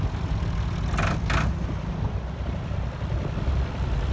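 Vintage tractor engines running steadily at low revs as a Ford 4000 and then a Fiat 540 drive slowly past close by. There are two short, sharp noise bursts about a second in.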